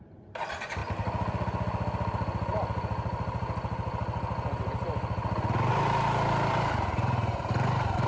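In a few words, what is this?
scooter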